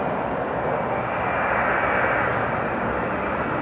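Boeing 737-300 with CFM56-3 turbofan engines on final approach, gear down: a steady jet rush with a faint high whine, growing slightly louder as it comes closer.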